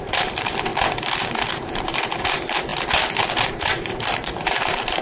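A 3x3 Rubik's cube's plastic layers turned quickly by hand: a rapid, irregular run of clicks and clacks, the move sequence that places one edge piece in a blindsolve.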